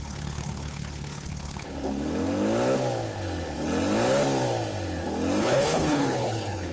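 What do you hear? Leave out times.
Turbocharged Škoda Felicia 1.3 pushrod four-cylinder on its first start with the turbo fitted, running on an open, unfinished exhaust. It runs briefly and goes quiet.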